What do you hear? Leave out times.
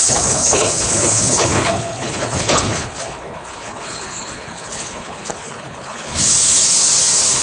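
Hankyu 8000 series train's air-operated doors closing.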